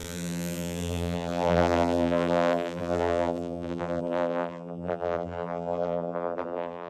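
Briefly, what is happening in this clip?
Audi A8 4.2 TDI V8 diesel revving through an aftermarket exhaust. It is blipped several times in short rises and falls.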